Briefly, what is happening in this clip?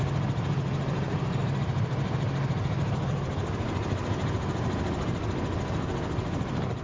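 Helicopter engine and rotor noise heard from inside the cabin in flight.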